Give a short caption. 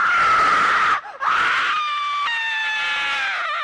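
Two loud, high-pitched human screams.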